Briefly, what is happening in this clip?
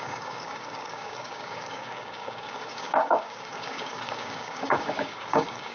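Beef strips simmering and sizzling in a tiny metal pan, a steady hiss, with a wooden spoon clicking and scraping against the pan as they are stirred.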